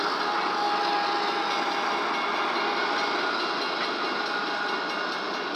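Loaded covered hopper cars of a sand train rolling past, a steady rush of wheels on rail. A few thin steady tones sound above it.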